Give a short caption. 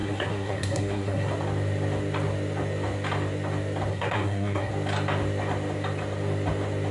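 Candy Grand'O Vita washing machine tumbling a wash load: the drum motor hums steadily while scattered clicks and knocks come from the laundry turning in the drum.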